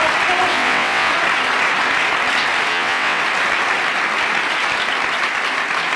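Audience applauding steadily, dense clapping throughout.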